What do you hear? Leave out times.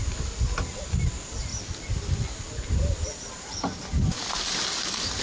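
Outdoor lakeside ambience: faint bird chirps over irregular low rumbles.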